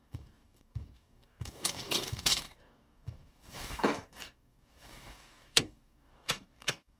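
Soft thudding steps, two bursts of rustling handling noise, then a run of five sharp clicks about half a second apart near the end.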